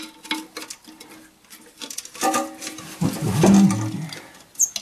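Plastic parts of a toilet flush valve clicking, knocking and rubbing as the cap and seal are twisted and worked loose from the valve body, the part sticking. A longer, louder rub about three seconds in.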